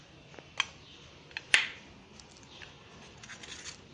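A small stainless-steel bowl being handled and set down on a hard counter: a few sharp clicks and clinks, the loudest a ringing clink just under two seconds in.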